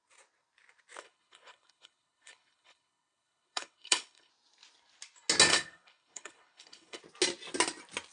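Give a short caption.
Handling of a stainless steel pet water fountain's parts.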